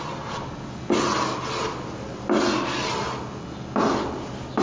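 Strokes drawn across an interactive whiteboard's surface while the edges of a box shape are sketched. There are four rubbing strokes, each starting sharply and fading away.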